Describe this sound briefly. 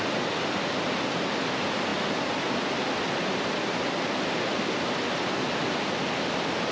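Mountain creek rushing over rocks, a steady noise of flowing water.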